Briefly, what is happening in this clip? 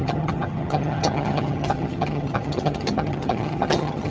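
Lorry's diesel engine and tyre noise, heard from inside the cab while driving, with a fast, regular light ticking for most of the time.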